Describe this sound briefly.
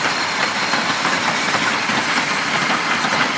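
A steam-hauled goods train's wagons rolling past, their wheels clicking over the rail joints, with the exhaust of the Bulleid light pacific at its head carrying on ahead.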